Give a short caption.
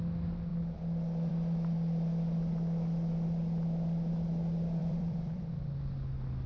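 Outboard motor driving a boat at speed, with water and wind rushing past.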